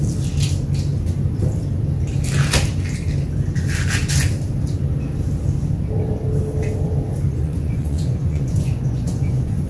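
Soft, wet handling sounds of raw thick-cut bacon strips being peeled back and laid across one another on plastic wrap, a few faint squishes and rustles over a steady low hum.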